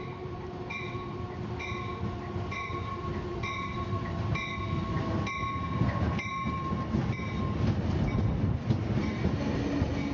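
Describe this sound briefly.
Amtrak passenger train pulling in along the platform.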